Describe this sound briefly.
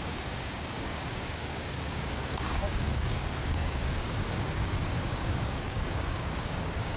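Steady high-pitched chorus of insects in the grass.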